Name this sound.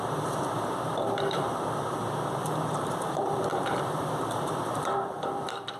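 ship ambience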